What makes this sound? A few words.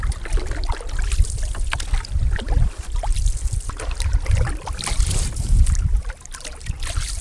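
canoe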